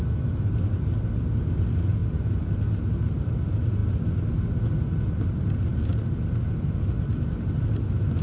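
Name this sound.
jet engine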